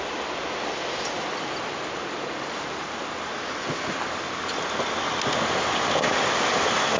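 Pickup truck driving over the railroad crossing, its tyre noise growing louder toward the end over a steady rushing background, with a couple of short thumps as its wheels cross the rails.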